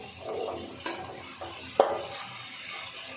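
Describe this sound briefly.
Chilli chicken being stirred in a pan: a cooking utensil scraping and knocking against the pan at irregular intervals over a steady frying sizzle.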